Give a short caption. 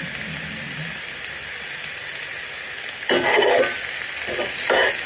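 Ham and vegetables sizzling steadily in a stainless steel frying pan.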